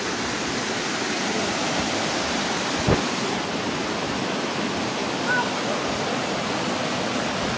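Mountain stream running fast over granite slabs in a small cascade: a steady rush of white water. A single dull thump about three seconds in.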